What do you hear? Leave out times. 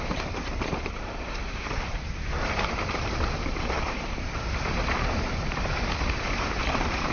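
Wind rushing over the microphone during a fast downhill mountain bike run, with the tyres and bike clattering over rough trail in scattered knocks.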